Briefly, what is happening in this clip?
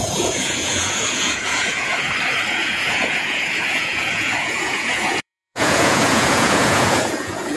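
Fast-flowing stream water rushing and churning over rocks in a small cascade, close to the microphone.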